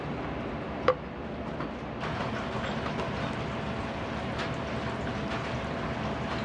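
Steady hiss of kitchen noise with one sharp clack about a second in; a little after that the hiss grows slightly louder and a faint steady hum joins it.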